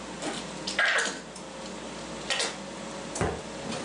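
Plastic squeeze bottle of ketchup being shaken and squeezed over a metal mixing bowl: a few short knocks, then a duller thump about three and a half seconds in as the bottle is set down on the counter.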